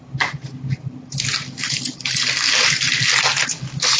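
A hockey trading-card pack's wrapper being torn open and crinkled, starting about one and a half seconds in and running to the end, after a few light taps of cards being handled.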